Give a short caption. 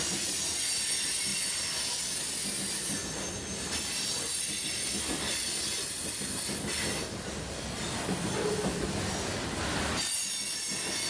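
Train rolling past with its steel wheels squealing on the rail: a steady high-pitched squeal over the rumble and clatter of the cars.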